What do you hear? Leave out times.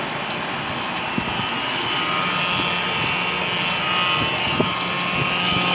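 Boat's sterndrive engine idling steadily on a garden-hose water supply, with water splashing out of the Bravo drive onto pavement; the steady outflow shows the new water-pump impeller pumping.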